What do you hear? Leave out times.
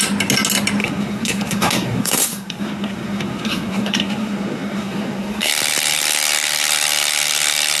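Ratcheting wrench clicking on the compressor's flywheel pulley bolt.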